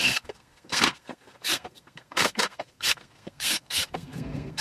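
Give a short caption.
Plywood cabinet panels being handled and fitted together on a workbench: an irregular run of sharp wooden knocks and scrapes.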